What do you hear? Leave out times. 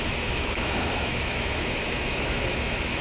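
Small pieces of old book paper handled and torn by fingers: faint, scattered soft crackles and ticks over a steady low hiss.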